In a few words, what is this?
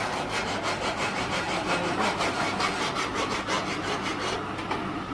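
gas torch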